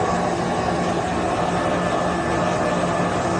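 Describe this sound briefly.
Handheld hair dryer running steadily, blowing on a wet puppy's fur: an even rush of air over a constant low motor hum.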